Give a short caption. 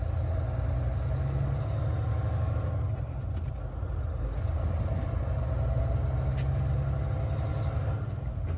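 Volvo D12 inline-six diesel of a semi truck heard from inside the cab, pulling hard as the truck gathers speed.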